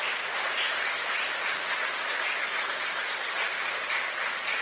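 Audience applauding, many people clapping at once in a steady, dense patter.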